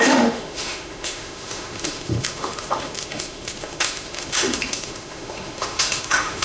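Light kitchen clatter of dishes being handled: scattered small clicks and knocks as plates and plastic pastry cups are set down on a wooden counter.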